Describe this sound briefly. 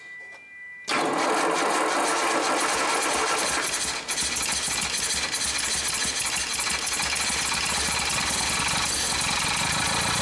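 1964 Land Rover's rebuilt four-cylinder petrol engine, bored out to 2.5 litres, starting for the first time since its rebuild. A short burst dies back.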